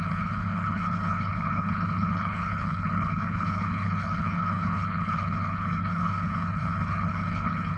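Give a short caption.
Motorcycle engine running at a steady cruising speed with wind and road noise, heard from on the bike, its pitch holding level throughout.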